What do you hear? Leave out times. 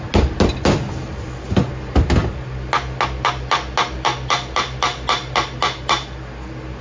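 Repeated sharp knocks rapping on a sand-casting flask to loosen a stubborn pattern from the packed sand: a quick, loud run of about nine knocks, a couple of single ones.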